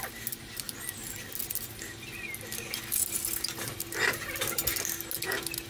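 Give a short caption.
Scattered clicks and light metallic clinks from handling the parts of a motorcycle licence plate holder: a metal bracket, the reflector carrier bar, and small screws and nuts being fitted by hand.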